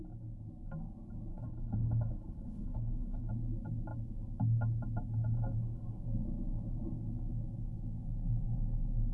Šiaudiniai, Lithuania, watertower
another watertower in my collection. hopefully this will remain for longer times than metallic ones. this is bricks built, has some antennas on the top. the sounds captured are from metallic parts of the tower: ladder and pipes. geophone recording.